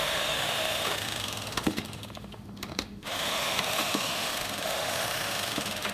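Electric fillet knife running as it cuts the rib bones out of crappie fillets. The motor buzzes for about three and a half seconds, stops briefly, then runs again for about three seconds.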